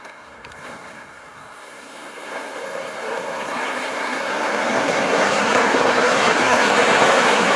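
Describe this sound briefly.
Four silver fountain fireworks (Funke Zilverfontein / Silbertürme, Category 1 ground fountains) hissing as they burn.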